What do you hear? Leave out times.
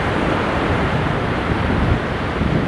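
Calm sea at very low tide.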